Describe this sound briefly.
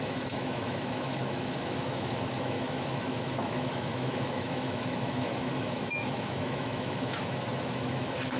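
Utensil clinking and scraping against a frying pan as bihon rice noodles are tossed and stirred, in sharp clicks at irregular intervals. A steady low hum runs underneath.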